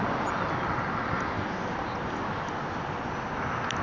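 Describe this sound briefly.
Steady outdoor background noise, an even hiss.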